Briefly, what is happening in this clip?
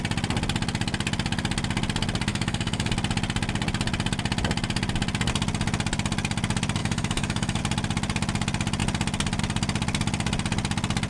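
Boat engine running steadily under way, an even mechanical drone over the rush of wind and water.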